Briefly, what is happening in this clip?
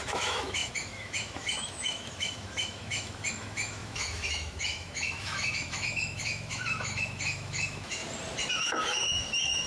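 Kitchen knife chopping vegetables on a wooden cutting board.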